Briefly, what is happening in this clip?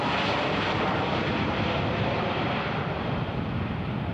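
Boeing 737 MAX's two CFM LEAP-1B turbofans at take-off thrust. The jet noise with a steady fan whine grows louder as the airliner climbs out overhead. The whine drops in pitch as it passes, and the sound fades as it flies away.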